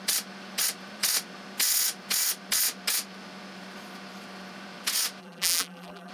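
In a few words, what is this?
drill, welder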